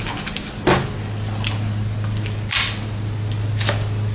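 Small clicks and ticks of fingers working a laptop's tiny display-cable connector and its tape, the loudest a sharp double click a little past halfway, over a steady low hum.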